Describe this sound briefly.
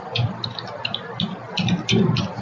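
Scattered clicks of a computer mouse.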